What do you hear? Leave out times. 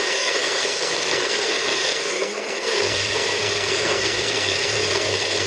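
Small electric countertop blender grinding bird's-eye chilies, curly red chilies, candlenuts and garlic into a spice paste.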